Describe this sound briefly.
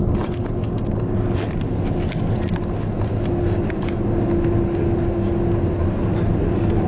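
The icebreaker sightseeing ship Aurora under way through drift ice: a loud, steady rumble with a constant hum from the ship, broken by scattered short cracks and scrapes as ice floes are broken against the hull.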